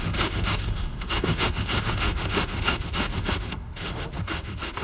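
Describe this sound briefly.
Carrot being grated on the coarsest side of a metal box grater.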